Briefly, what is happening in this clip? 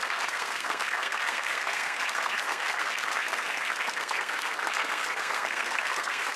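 Theatre audience applauding at the curtain call, a dense clapping that holds at a steady level.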